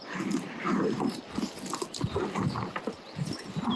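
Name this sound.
bird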